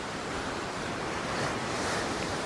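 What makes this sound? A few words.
ocean waves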